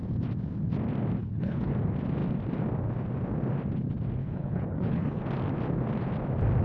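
Rushing airflow buffeting a camera microphone held out from a speedflying pilot in fast flight under a speed wing. The noise is steady and gusty, heaviest in the low rumble, and swells a little near the end.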